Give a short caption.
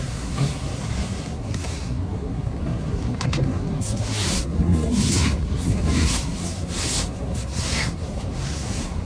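Low steady rumble of a Union Pacific intermodal freight train crossing a steel trestle, heard from inside a car.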